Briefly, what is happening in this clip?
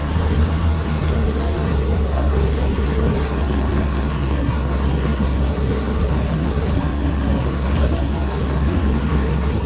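Interior of a 2008 New Flyer D40LF diesel city bus under way: a steady low rumble of engine and road noise.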